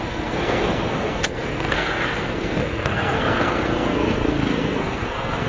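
Wind rumbling on an external microphone, with a motor scooter's engine idling underneath as a steady low pulse. A single sharp click sounds about one and a half seconds in.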